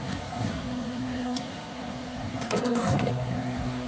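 Fastener-insertion press humming steadily, with one pressing stroke about three seconds in: a short clatter ending in a sharp clack as the punch drives a self-clinching fastener into the sheet-metal tab.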